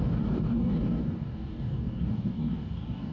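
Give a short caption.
Interior running sound of a JR Kyushu 811 series electric train's motor car.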